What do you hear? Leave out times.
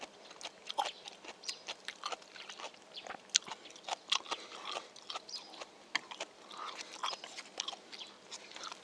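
Close-up chewing of grilled white croaker: a steady run of irregular crisp clicks and wet smacks from the mouth.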